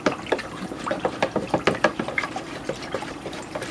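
Plastic spoon stirring a liquid yeast mixture in a square plastic tub, with irregular quick clicks and knocks, several a second, as the spoon hits the sides and bottom.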